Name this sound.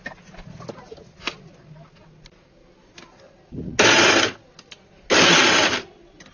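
mixer grinder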